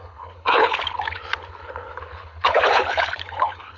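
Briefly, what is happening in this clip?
A hooked fish splashing and thrashing at the water's surface in irregular bursts as it is played in to the bank.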